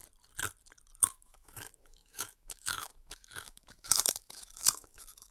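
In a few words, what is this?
chewing chips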